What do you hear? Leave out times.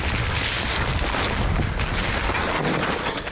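Mountain bike descending a dirt trail at speed, heard from a helmet-mounted camera: constant low wind buffeting on the microphone, tyres rolling over dirt and leaves, and frequent knocks and rattles from the bike over bumps.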